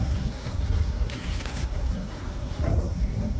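Wind buffeting the phone's microphone as a low, uneven rumble, with brief rustling about a second in.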